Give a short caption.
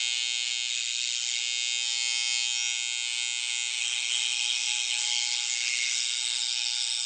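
Electric hair trimmer (outliner) running with a steady high buzz as it lightly cuts a fade line into short hair.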